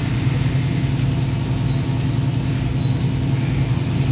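A steady low hum of background machinery, with a few faint, high bird chirps about one to three seconds in.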